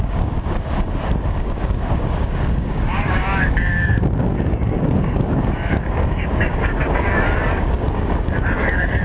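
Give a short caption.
Loud, steady wind rushing over the camera microphone of a paraglider in flight.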